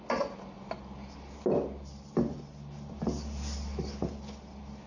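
Hands working shortbread dough in a metal mixing bowl, with flour added from a second bowl: a series of irregular knocks and thuds against the bowls, about seven in five seconds, the loudest a little over one and a half seconds in.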